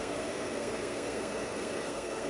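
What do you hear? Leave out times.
Hair dryer blowing steadily, an even, unbroken noise with a faint hum, drying a dog's wet coat after its bath.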